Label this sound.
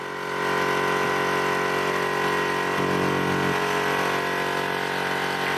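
workshop machine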